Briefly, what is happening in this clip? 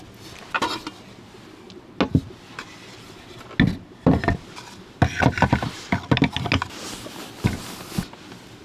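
Camping gear being set up by hand: irregular clicks, knocks, scrapes and rustles, among them the wooden slats of a roll-up camp table being unfolded and set down.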